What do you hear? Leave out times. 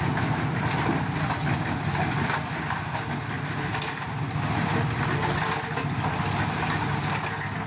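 Portable concrete mixer running steadily: its small engine turns the drum as wet concrete and gravel churn inside with a constant rattle.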